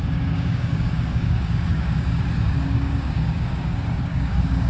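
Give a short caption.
Kobelco SK140 excavator's diesel engine running steadily while it works, its low drone swelling and easing with the load.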